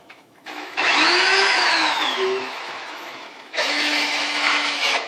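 Power drill running into wooden helix roadbed in two bursts: a longer run of about three seconds whose pitch rises and then falls away, then a shorter steady run of about a second and a half.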